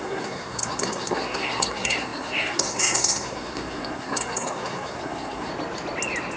Chem. des Ronferons, Merville-Franceville-Plage, France - Gooses and ducks
Gooses and ducks, Zoom H6
Normandie, France métropolitaine, France, 17 January 2022